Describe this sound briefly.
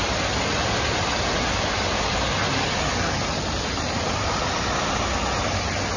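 Water falling over a rock waterfall feature and splashing into a pond, with fountain jets spraying: a steady rushing hiss.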